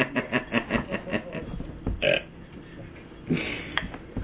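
A man's rhythmic laughter, a quick run of "ha" pulses that trails off over the first second or two, followed by a couple of short noises and a sharp click about four seconds in.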